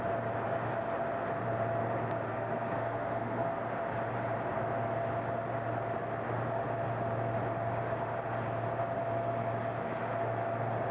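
LC-130 Hercules's four Allison T56 turboprop engines running: a loud, unbroken drone with a constant whine over it.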